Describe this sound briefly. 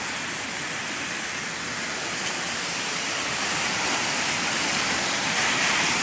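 Ocean surf.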